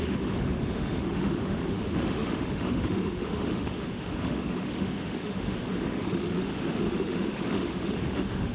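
Steady wind rumble on the microphone of a moving dogsled, over the hiss of its runners on packed snow as the husky team pulls.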